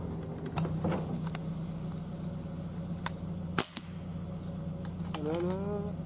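A single sharp gunshot about three and a half seconds in, fired at a rabbit caught in a spotlight, over the steady low hum of an idling pickup truck engine.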